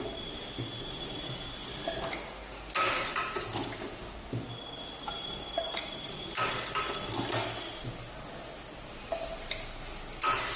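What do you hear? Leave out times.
ZONESUN semi-automatic round-bottle labeling machine with date printer working through bottles in four cycles: each begins with a sharp clack.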